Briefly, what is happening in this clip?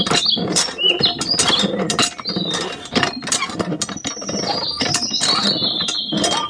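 Small water pump inside a miniature model hand pump, running with a fast, irregular rattling clatter over a faint steady whine, as it drives a continuous stream of water out of the spout.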